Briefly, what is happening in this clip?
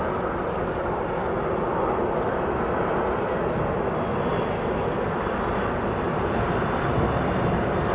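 Boeing 777-200 jetliner on final approach with gear down: its jet engines rumble and whine, growing steadily louder as it draws closer.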